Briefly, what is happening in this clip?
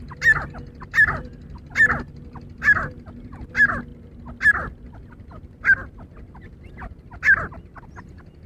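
Grey francolin calling.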